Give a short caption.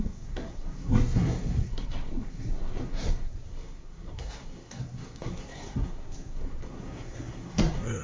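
Hand-work noise of fastening a ground wire and ground screw in an electrical wall box: scattered small clicks, scrapes and rustles of wire and tools, irregular and unrhythmic.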